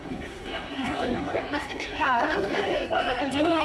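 Overlapping chatter of a group of people talking at once, growing louder about halfway through.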